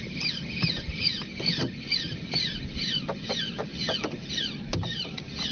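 Fishing reel squeaking in an even rhythm, about twice a second, as its handle is cranked to retrieve the line, with a few light clicks.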